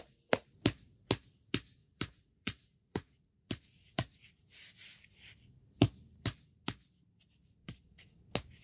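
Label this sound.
mallet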